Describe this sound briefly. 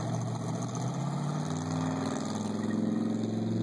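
1946 rat rod pickup's engine running rough and pulsing as the truck drives off at low speed.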